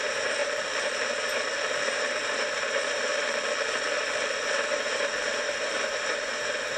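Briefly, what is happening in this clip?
Shortwave static from a 1940s BC-348 aircraft radio receiver's loudspeaker, steady hiss on the 13.5 to 18 MHz band.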